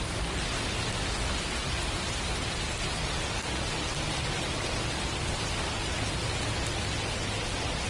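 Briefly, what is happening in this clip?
Steady rain falling on a surface, an even, unbroken hiss.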